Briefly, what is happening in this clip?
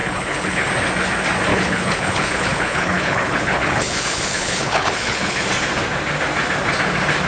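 Automatic bag palletizing machine running.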